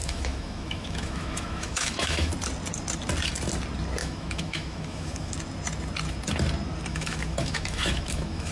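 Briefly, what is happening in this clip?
A metal blade carving a bar of soap: crisp scraping and crackling as flakes and chips break off, heard as irregular runs of sharp clicks.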